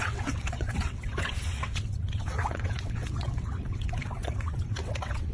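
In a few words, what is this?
water splash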